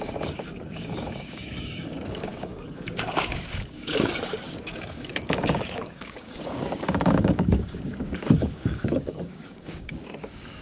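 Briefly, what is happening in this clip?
Water splashing and sloshing around a fishing kayak in irregular bursts, some louder than others.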